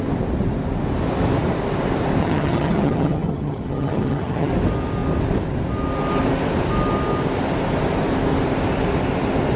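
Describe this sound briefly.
Boeing 767-300 freighter's jet engines on final approach: a steady rumble with a low drone.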